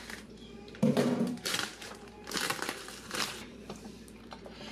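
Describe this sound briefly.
Clear plastic film crinkling and crackling as it is peeled off a rack of raw ribs.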